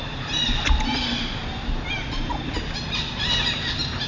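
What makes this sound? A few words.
animal calls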